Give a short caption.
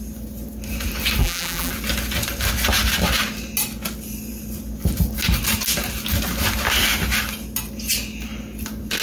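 Chef's knife slicing cooked chicken breast into lengthwise strips on a thin plastic cutting mat, with a fork holding the meat. The blade scrapes and taps the mat in irregular clusters of strokes.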